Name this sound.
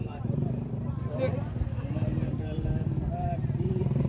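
crowd chatter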